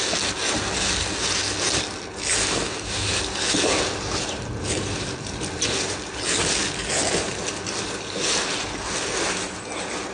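Gloved hands pulling weeds out of sandy soil: rustling leaves and scraping, crunching soil in irregular bursts a second or so apart.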